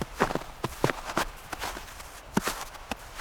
river Drava, Loka - stones, snow
Starše, Slovenia